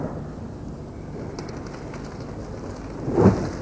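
Steady low rumbling noise from an open fire under a crucible, with one louder, rough burst about three and a half seconds in as the contents are poured into the mould.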